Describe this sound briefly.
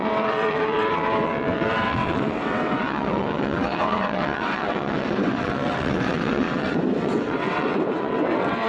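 Engine and propeller of a radio-controlled fibreglass Pitts biplane model in flight overhead.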